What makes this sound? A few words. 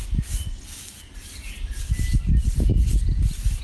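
wind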